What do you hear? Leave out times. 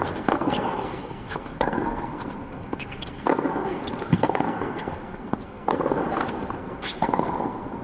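Tennis rally.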